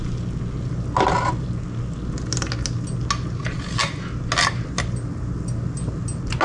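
Kitchen utensils clinking and knocking against pots and dishes: a scattering of separate sharp clinks, coming closer together near the end, over a faint steady hum.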